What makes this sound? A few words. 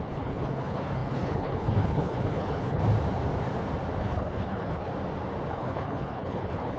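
rumble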